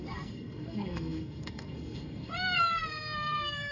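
A young child's drawn-out whining cry: one long high note that starts about two and a half seconds in and slowly falls in pitch, over a crowd's chatter.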